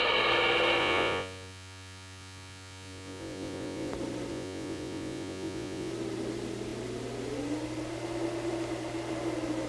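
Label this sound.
film soundtrack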